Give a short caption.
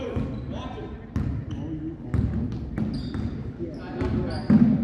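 Basketball game in a gymnasium: the ball bouncing on the hardwood court and spectators talking, with short high squeaks.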